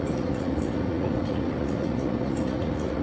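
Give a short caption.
Steady hum and hiss with faint, irregular ticks: a drip coffee maker heating and brewing while an EcoFlow River portable power station powers it under a load of about 537 watts.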